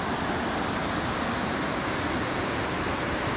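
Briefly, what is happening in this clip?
Small waterfall and rocky stream rushing steadily, a continuous hiss of falling and tumbling water.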